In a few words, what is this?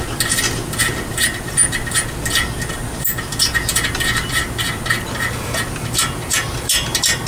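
ratchet wrench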